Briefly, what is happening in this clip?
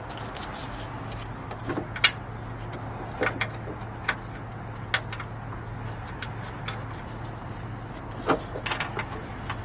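Scattered light metallic clicks and taps of gloved hands starting the nuts onto the studs of a car's transmission mount by hand, over a steady low hum.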